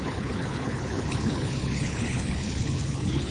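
Steady low rumble of a pickup truck's engine as it drives through knee-deep floodwater, mixed with the water sloshing around it and around people wading.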